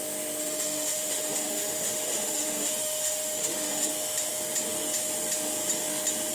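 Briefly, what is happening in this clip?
Chromatix CMX-4 flashlamp-pumped dye laser firing repeatedly.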